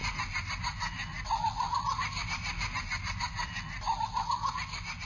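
Laughter in two short choppy bursts, about one and a half seconds in and again about four seconds in, over a low steady rumble.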